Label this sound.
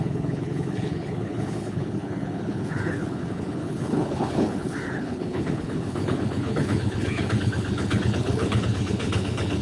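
vehicle engine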